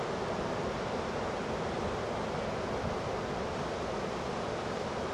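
Heavy hurricane-driven surf breaking over and over in a steady, continuous wash of noise.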